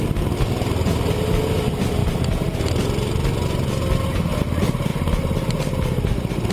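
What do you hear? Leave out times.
Small petrol go-kart engine running under load, recorded onboard, its pitch rising and falling as the kart speeds up and slows through the corners.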